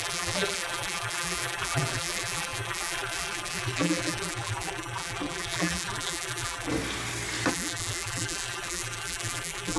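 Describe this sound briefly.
Squid frying in a pan with tomato, onion and chili: a steady sizzle, broken by about eight short knocks of a wooden spatula stirring in the pan.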